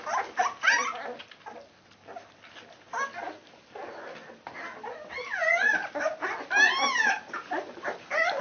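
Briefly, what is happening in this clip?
Leonberger puppies eating minced tripe from a steel bowl: quick wet chewing and smacking clicks throughout.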